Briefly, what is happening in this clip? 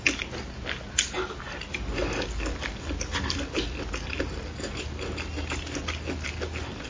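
Close-up mouth sounds of a person eating soft potato chunks and a chewy noodle strip coated in chili oil.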